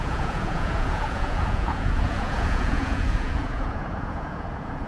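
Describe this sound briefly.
Street traffic noise.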